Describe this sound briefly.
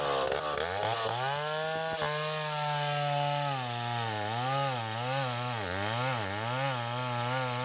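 Chainsaw cutting through a durian log, its engine at high revs with the pitch wavering as the chain loads and frees in the wood.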